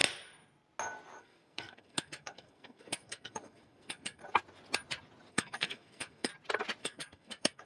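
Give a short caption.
Hand-hammer blows on a handled hot chisel cutting into red-hot iron on an anvil, each strike sharp with a metallic ring.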